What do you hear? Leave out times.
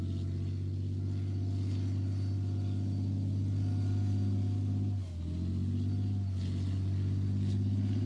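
Heavy tracked armoured vehicles running on their diesel engines, a Challenger 1 tank among them: a loud, steady low engine note.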